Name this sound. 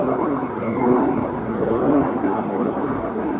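cricket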